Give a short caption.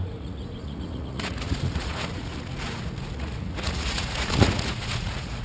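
Wind rumbling on the microphone.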